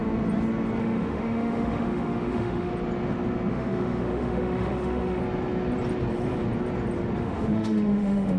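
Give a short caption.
Onboard sound of a Nissan Almera GTi rally car's SR20DE four-cylinder engine running hard at a mostly steady pitch.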